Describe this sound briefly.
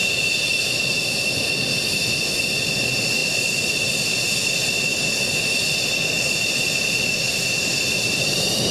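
MiG-29 fighter's twin Klimov RD-33 turbofans whining at taxi power.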